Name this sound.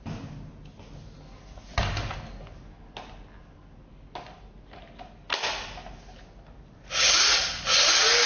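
band saw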